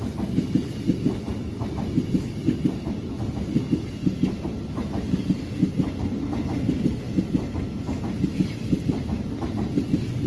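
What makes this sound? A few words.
passenger train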